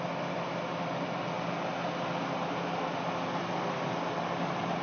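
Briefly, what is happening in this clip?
Steady mechanical hum with several held tones over a rushing noise, growing gradually louder.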